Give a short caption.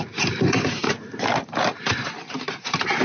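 A small cardboard and plastic model-train box being handled and closed by hand: scattered light taps, scrapes and rustles.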